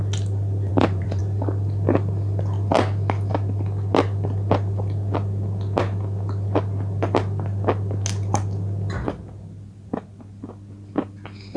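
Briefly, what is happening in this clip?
Close-miked wet mouth sounds of someone eating cream off her fingers.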